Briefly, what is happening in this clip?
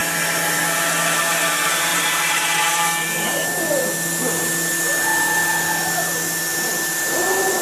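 5-axis CNC router's spindle running steadily while a carving bit cuts a foam block, a constant machine whine.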